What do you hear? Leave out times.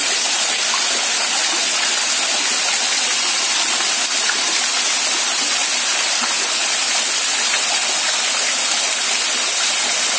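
Steady rush of flowing water in a forest stream.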